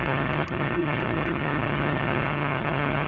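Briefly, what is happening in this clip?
Room fans and air conditioning running, recorded very loud: a steady rushing noise with a constant hum of several held tones.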